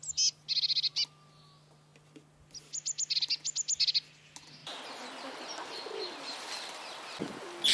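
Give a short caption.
A small bird chirping in quick high-pitched runs.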